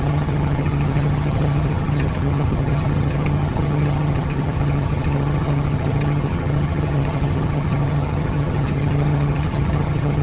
berlin: liberdastraße - the city, the country & me: generator
the city, the country & me: august 20, 2010